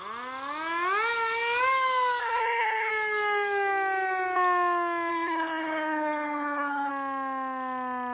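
Hand-crank siren wailing. Its pitch rises steeply over about two seconds, then slowly sinks as it winds down.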